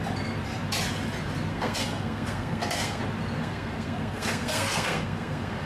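Metal pots and utensils clattering and scraping in three short bursts, then a longer rattle about four and a half seconds in, over a steady low machine hum.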